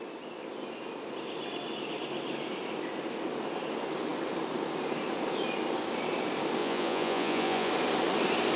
Soundscapes > Nature
Early Morning Windchimes and Birds 51025
Audio recording of sounds taken from my condo's deck. It was a few hours before sunrise and the birds began to chirp. It was also windy so I managed to record a "soup" consisting of bird chirps, wind, and windchimes. Recorded with a Zoom H6 Essential . Edited in AVS Audio editor.